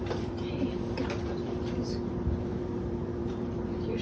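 A steady low hum with a few faint small knocks and rustles, the clearest about two and a half seconds in.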